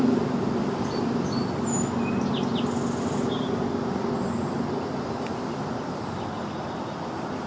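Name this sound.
engine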